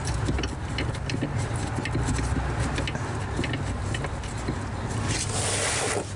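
Small irregular metal clicks and light scrapes as a gloved hand works a screw and the selector rod at the gear selector housing under the car, over a steady low hum. About five and a half seconds in there is a brief rustling hiss.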